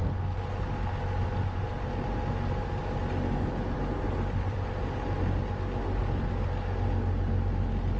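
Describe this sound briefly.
Motorboat engine running steadily at speed: a deep, constant rumble with a high whine that drifts slightly lower, over a rushing wash of water and wind.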